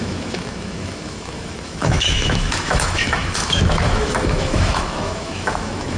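Table tennis rally: the celluloid ball clicks sharply and irregularly off the bats and the table. It starts about two seconds in, after a short quiet pause.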